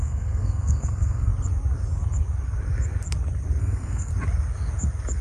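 Insects chirping faintly: short, high chirps at irregular intervals over a steady low rumble, with one sharp tick about halfway through.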